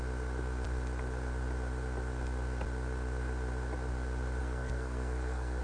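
Steady low electrical hum picked up by the recording microphone, with a few faint computer-mouse clicks.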